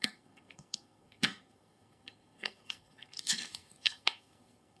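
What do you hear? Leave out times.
Ring-pull lid of a Spam can being opened: a string of small metallic clicks as the tab is worked up.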